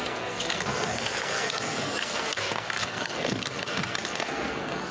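Skateboard wheels rolling on a skatepark ramp, then the board clattering and a rider slamming onto the ramp about three and a half seconds in.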